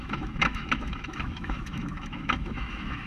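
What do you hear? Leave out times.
Wind buffeting the microphone and water rushing and splashing along the hulls of a Hobie Cat 16 catamaran under sail, with many small splashes and spray hits.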